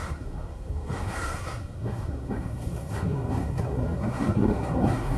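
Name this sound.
train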